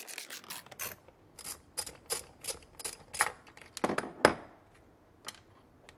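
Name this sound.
ratchet wrench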